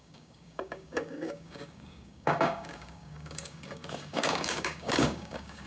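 Kitchen containers being handled and set down on a counter: a series of knocks and clatters, the loudest a sharp knock about two seconds in.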